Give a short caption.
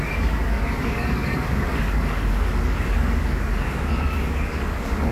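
Scania DC09 five-cylinder diesel of a Scania K250UB midibus running steadily while the bus drives, heard inside the passenger cabin as a low engine drone mixed with road rumble.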